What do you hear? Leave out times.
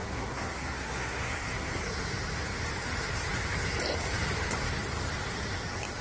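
Steady rushing of a stream cascading over rocks.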